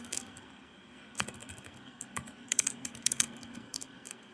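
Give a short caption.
Typing on a computer keyboard: quick, irregular key clicks.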